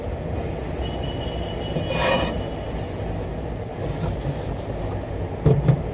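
Kitchen utensils being handled at a plastic cutting board: a clink about two seconds in, then several sharp knocks near the end, over a steady low rumble.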